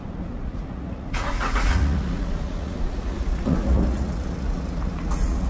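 A car driving past on a street, its engine rumbling and tyres hissing. The noise swells about a second in and again near the end.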